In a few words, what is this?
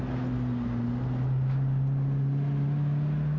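car engine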